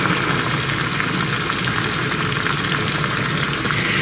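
Water boiling in a metal camp pot on a canister gas stove, the burner just turned down toward a simmer: a steady bubbling hiss.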